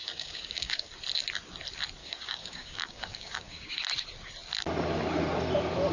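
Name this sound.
crackling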